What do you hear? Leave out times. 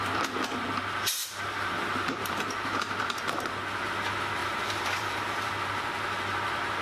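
Small metal lathe running steadily while a turning tool takes a light finishing cut on a slender rod.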